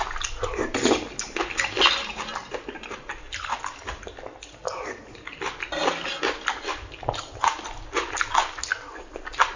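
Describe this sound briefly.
Close-miked eating sounds: wet slurping and chewing of spicy ramen noodles and broth with bean sprouts, in bursts with short pauses.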